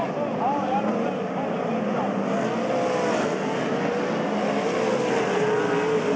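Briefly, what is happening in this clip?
A field of winged sprint cars' V8 engines racing, several engines at once rising and falling in pitch as they throttle on and off through the turns.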